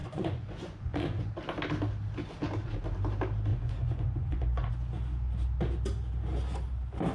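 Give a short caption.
Plastic airbox lid and intake duct of a BMW N55 engine being handled and pressed down over a new air filter: rubbing and clicking of plastic.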